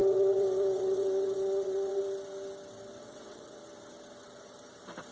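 Acoustic guitar's last chord ringing out and fading away over about three seconds, then a few faint knocks near the end.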